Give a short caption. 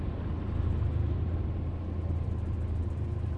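Small outboard motor on an aluminium jon boat running steadily, pulling the boat away from a wall.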